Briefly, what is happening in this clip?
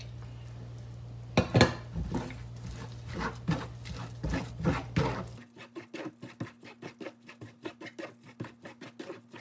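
Wooden paddle mashing and scraping wet cooked azuki beans against a stainless steel mesh strainer in a metal bowl: quick repeated strokes with a couple of louder knocks of wood on metal, pressing the bean insides out through the mesh.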